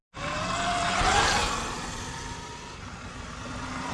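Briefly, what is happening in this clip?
Sur Ron X electric dirt bike's motor whining, its pitch rising each time it accelerates, over a rushing noise from the ride. The sound is cut into several short clips with brief silent gaps between them.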